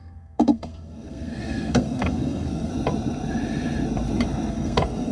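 Steady hiss of a propane stove burner under a frying pan, with light clicks and scrapes of a knife pushing butter around the pan. The hiss comes in and builds about a second in, after a single sharp click.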